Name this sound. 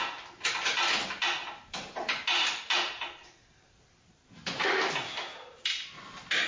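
metal clatter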